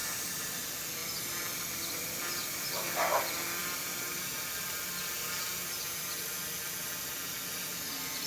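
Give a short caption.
F450 quadcopter drone hovering overhead, its motors and propellers making a steady, multi-toned hum.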